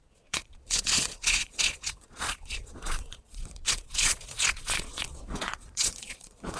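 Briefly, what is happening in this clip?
Crunchy soap cubes and strips crunching and crackling as bare hands squeeze and crumble them in a heap of soap crumbs. The crackles come densely and irregularly.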